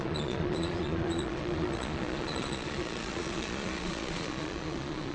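Interior sound of a Jelcz 120M/3 city bus under way: its WSK Mielec 11/300/1 diesel engine and drivetrain running with a low rumble and a steady whine. About halfway through, the whine drops slightly in pitch and the sound eases as the bus slows. A few faint high squeaks come from the cabin.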